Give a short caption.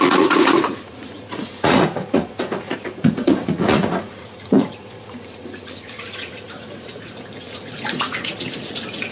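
Warm rinse water sloshing and rattling inside a plastic Lomo film developing tank as it is shaken in three bursts with short pauses, along with a few sharp knocks of the tank against the steel sink.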